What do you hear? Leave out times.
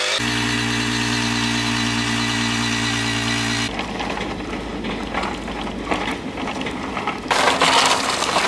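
Small gas engine of a field line-striping paint machine running at a steady pitch.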